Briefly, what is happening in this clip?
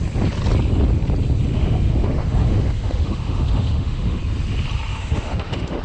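Wind buffeting the action camera's microphone as a mountain bike rolls along a dirt trail, with a steady low rumble from the tyres on the ground and scattered clicks and rattles from the bike.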